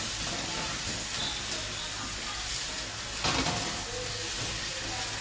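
Minced lemongrass and garlic sizzling in hot oil in a wok with a steady hiss, stirred with a spatula that knocks against the pan once about three seconds in.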